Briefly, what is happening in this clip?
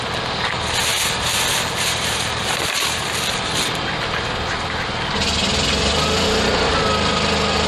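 Clicks and crinkly rustling of a plastic bag and drink bottle being handled.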